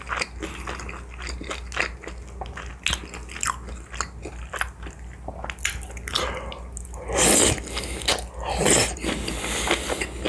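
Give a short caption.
Close-miked chewing and crunching of crispy oven-roasted pepper chicken.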